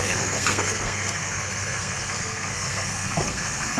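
Steady low hum of a running engine, with a constant hiss over it.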